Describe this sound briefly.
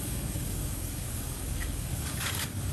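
Street-food stall ambience: a steady low engine rumble with frequent short, sharp clicks and clinks.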